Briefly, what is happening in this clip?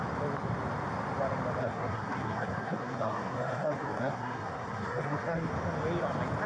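Steady road traffic noise picked up by a body-worn camera microphone, with faint indistinct voices through it.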